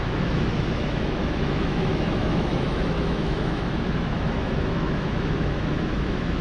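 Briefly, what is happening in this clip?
Aprilia SXR 50 scooter's 50 cc engine running with a steady low rumble, mixed with road and traffic noise.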